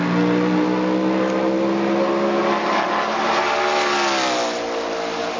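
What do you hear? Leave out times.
NASCAR race truck's V8 engine passing at speed.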